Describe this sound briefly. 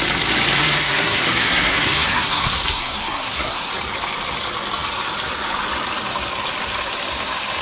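Water pouring steadily out of an opened PVC pipe onto a concrete floor as a rooftop water tank is drained down.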